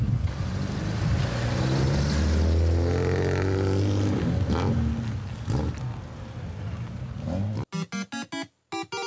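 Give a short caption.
Classic Nissan Skyline C110 'Kenmeri' engine revving up and easing off several times as the car drives through a lot.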